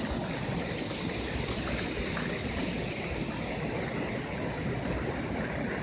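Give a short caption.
Small waterfall pouring into a rocky pool.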